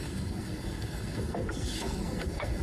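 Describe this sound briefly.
Still RX 60-30 L electric forklift working its hydraulics as the integrated sideshifter moves the raised fork carriage side to side: scattered clicks and creaks from the carriage and mast over a low steady noise.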